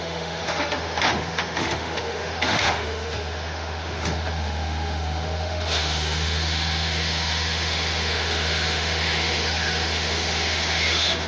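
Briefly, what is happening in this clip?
Bobcat S300 skid steer's diesel engine running steadily under load while its hydraulic grapple saw cuts through a log.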